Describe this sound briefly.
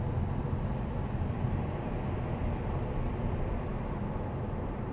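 Steady road and engine noise heard from inside the cabin of a 2008 Saab 9-5 2.3t cruising at about 105 km/h on a motorway, mostly low tyre rumble.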